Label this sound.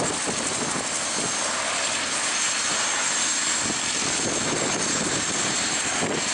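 light aircraft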